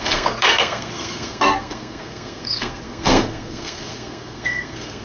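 A wire whisk stirring thick cake batter in a ceramic bowl, with scattered sharp knocks and clinks as it strikes the bowl and things are handled on the counter. The heaviest thump comes a little past halfway.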